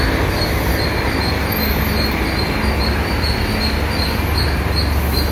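A faint high chirp repeating evenly, about two to three times a second, over a low steady rumble of outdoor background noise.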